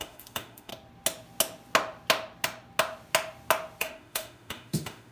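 Evenly spaced sharp clicks, about three a second, each with a brief ringing tone.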